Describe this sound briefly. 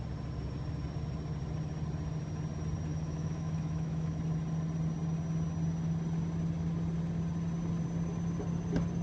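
Bosch Maxx front-loading washing machine spinning.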